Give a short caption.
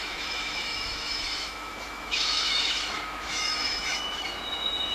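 Freight train wagons' wheels squealing as they roll slowly over curved track. Several high-pitched squeals overlap and change pitch.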